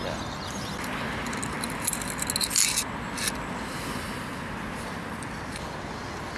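A small bunch of metal keys jangling as it is handled, a quick cluster of clinks about two seconds in and a single clink near the end, over a steady background hiss.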